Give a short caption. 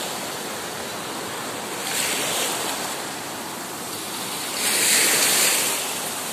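Ocean surf over a shallow reef.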